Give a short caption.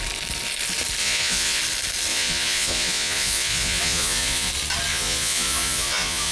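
Vegetables stir-frying in a hot pan: chopped chayote is dropped in with a few knocks of the spatula on the pan.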